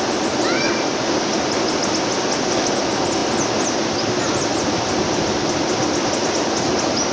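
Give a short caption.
Steady rushing outdoor noise with many short, high chirps from birds scattered through it.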